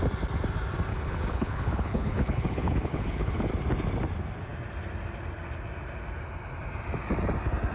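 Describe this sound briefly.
Loud rushing wind and road rumble from a vehicle travelling at highway speed.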